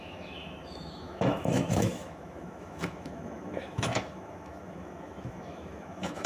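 Clicks and knocks of a limit switch being handled and set onto its mount: a quick cluster of sharp clicks about a second in, single fainter ones a little later, and another cluster near the end.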